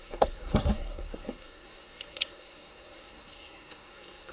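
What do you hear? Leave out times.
Handling noise.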